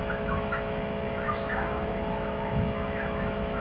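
Steady electrical hum with background hiss, in a pause between speech.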